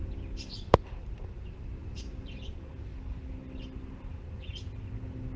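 Small birds chirping now and then, in short high calls, with a single sharp click about a second in and a low steady hum underneath.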